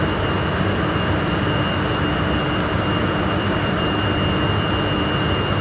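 Steady blower noise of a vertical laminar-flow hood: an even rush of air with a low hum and thin high whines that hold steady.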